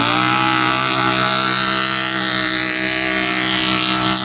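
Side-by-side UTV engine revving up hard as it pulls away and spins its tyres in sand, then held at high revs with a steady, even drone.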